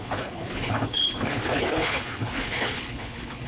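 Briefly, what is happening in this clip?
Rummaging in an open refrigerator: packages rustling and items knocking against the shelves.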